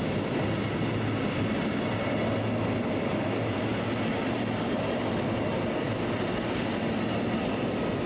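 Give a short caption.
Container freight train's loaded flat wagons rolling past, a steady, unbroken rumble of steel wheels on the rails.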